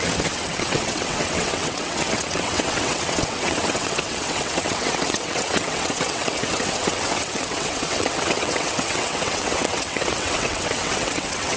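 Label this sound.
rain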